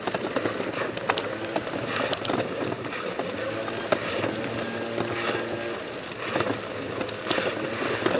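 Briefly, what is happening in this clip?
A person army-crawling across stone paving: clothing and rubber-soled shoes scrape and rub on the paving stones, with irregular scrapes and small knocks.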